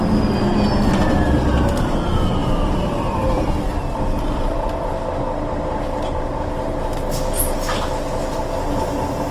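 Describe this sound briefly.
MAN NL 263 low-floor city bus's diesel engine and drivetrain.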